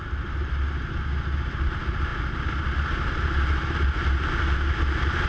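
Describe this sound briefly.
Touring motorcycle riding along, heard from a camera on the bike: a steady rush of wind over the microphone with the engine running low underneath.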